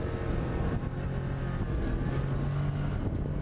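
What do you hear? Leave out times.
Dune buggy's engine running as it drives over sand dunes, heard on board, its note rising and falling with the throttle.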